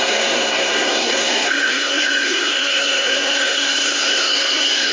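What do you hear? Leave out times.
Band saw running and cutting a curved outline in a reclaimed cedar board: a steady whir.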